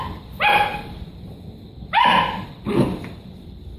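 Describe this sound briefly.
Puppy barking: four short, high barks.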